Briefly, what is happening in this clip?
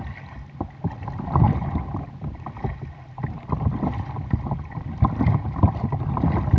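Kayak paddle strokes splashing into the water beside an Oru Bay ST folding kayak, with water lapping and slapping against its hull.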